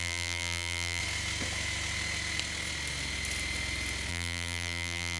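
An engine running steadily at an even speed: a low, evenly pulsing hum with a thin steady whine above it.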